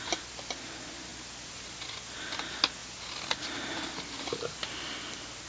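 Small paper snips cutting tabs into cardstock: a few faint, sharp snips and clicks at uneven intervals.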